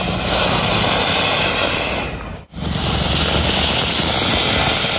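Anar (flowerpot fountain firework) burning with a loud, steady hissing rush of sparks. It is being test-lit after the packet got soaked. The sound breaks off for an instant about halfway through and then carries on.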